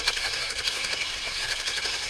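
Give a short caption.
A slitting saw on a small milling machine spinning and cutting the slot into a steel screw head, a steady run with a fast, even chatter from the saw teeth.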